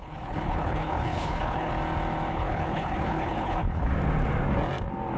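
Car engine running at high, steady revs while the car is driven on a race track, fading in at the start. About four seconds in the note breaks into a noisier stretch for about a second, then the steady engine tone returns.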